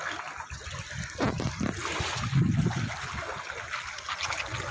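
Small waves lapping and trickling on a pebble shore, with a few low bumps.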